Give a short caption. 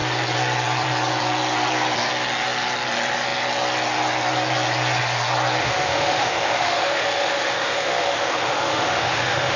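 Powermix Alpha plastering machine with a D7-2.5 rotor-stator pump running steadily while spraying gypsum plaster: a continuous machine hum under a broad hiss of air and material at the spray gun.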